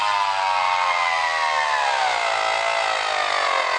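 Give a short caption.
Harbor Freight Mighty Mite 4-inch mini table saw cutting a dado pass in thin wood, its motor whine falling steadily in pitch as the weak motor bogs down under the load.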